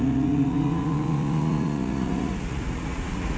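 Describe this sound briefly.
Kawasaki Z900RS inline-four motorcycle engine pulling up through the revs under acceleration.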